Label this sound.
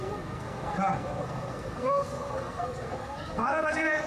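crowd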